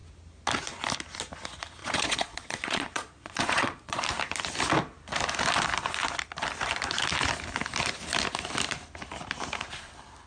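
Anti-static shielding bag around a PCI modem card crinkling as it is handled and pulled out of its cardboard box. The irregular crackly rustles start about half a second in and die down shortly before the end.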